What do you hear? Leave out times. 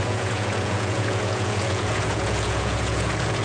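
Steady rushing water, like a flowing stream, layered over a low droning hum.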